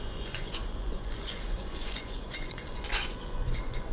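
Dry roasted red chillies dropped by hand into a small blender grinder jar, giving light irregular ticks and clinks as they land, the sharpest right at the start and about three seconds in, over a steady low hum.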